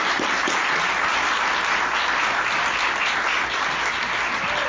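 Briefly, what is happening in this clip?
Audience applauding.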